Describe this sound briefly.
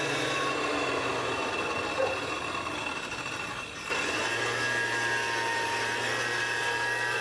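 Handheld electric circular saw cutting into a concrete slab, scoring tile lines: a continuous high motor whine over a gritty grinding.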